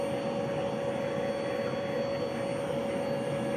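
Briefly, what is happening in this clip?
Hoover vacuum cleaner running steadily with a constant whine as its nozzle is worked over a dog's coat.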